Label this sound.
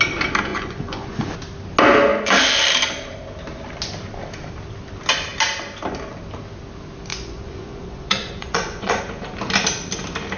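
bicycle chain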